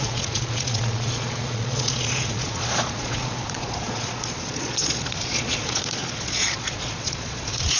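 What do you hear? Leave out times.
Plastic bag crinkling and rustling in irregular bursts as a plastic-wrapped beef roast is cut open with a knife and handled. A steady low hum runs underneath.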